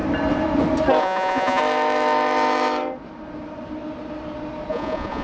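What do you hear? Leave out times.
Union Pacific freight locomotive sounding its multi-note air horn.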